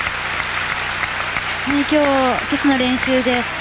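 Arena audience applauding steadily after a figure skating program, with a voice calling out about halfway through.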